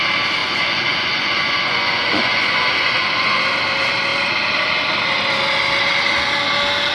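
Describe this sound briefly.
Sound decoder in an HO-scale Tenshodo 500 Series Shinkansen model playing a recorded VVVF inverter sound through its small speaker.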